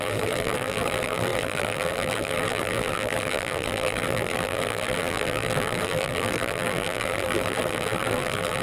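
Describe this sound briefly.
Mini Sprint race car's engine running hard at racing speed, heard from the in-car camera: a loud, steady din with no let-up.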